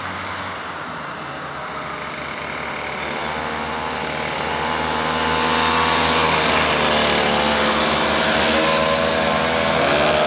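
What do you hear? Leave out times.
A motor vehicle engine running, its pitch rising and shifting several times as it pulls.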